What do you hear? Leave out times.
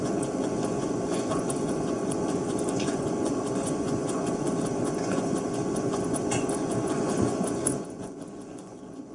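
Guinea pig chewing a strand of spaghetti.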